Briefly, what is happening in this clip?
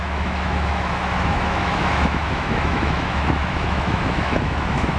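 Wacker Neuson 8003 excavator's diesel engine running under hydraulic load as the boom and bucket move: a loud, steady, deep drone.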